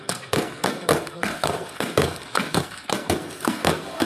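Wet cloth being beaten by hand with a long wooden pole on a round wooden tray and with a paddle on a board: a quick, uneven run of sharp slapping thuds, about three or four a second, from more than one beater.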